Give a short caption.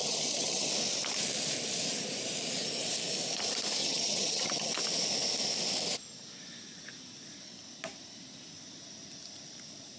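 Steady hiss of a canister camp stove's burner under a frying pan, with a few light clicks.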